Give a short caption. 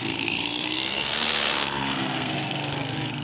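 Several small motorcycles riding past in a group, their engines rising and falling in pitch as they go by.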